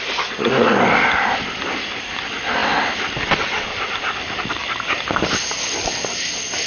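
German Shepherds play-wrestling at close range: dog noises and scuffling in irregular bursts, with a sharp click just before three and a half seconds in.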